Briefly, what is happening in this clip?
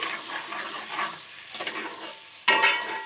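Garlic sizzling in hot ghee as a spoon stirs and scrapes the pot, with many small scraping clicks.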